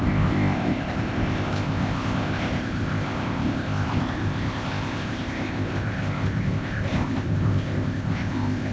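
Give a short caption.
A pack of motocross bikes racing, many engines running hard at once, their overlapping notes wavering up and down.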